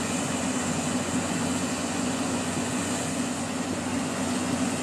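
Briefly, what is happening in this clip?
Compressed air hissing steadily from a leaking unloader (UL) valve under a locomotive, over a steady machinery hum. The leak has cut off the locomotive's tractive effort and halted the train.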